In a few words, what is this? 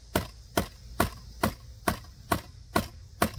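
hammering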